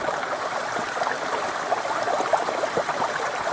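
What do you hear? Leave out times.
Small mountain stream running down a sloping rock slab into a pool.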